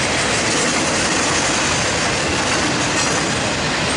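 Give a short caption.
Freight train of loaded flatcars rolling steadily past: a continuous loud rush of steel wheels on rail with clatter over the rail joints.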